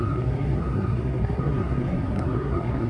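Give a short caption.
A steady, evenly pulsing low rumble like an idling engine.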